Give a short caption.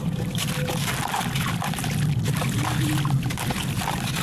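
Wet, gritty concrete chunks being crumbled and squeezed by hand over a basin of water: irregular crunching and crackling of grit, mixed with sloshing and dribbling water.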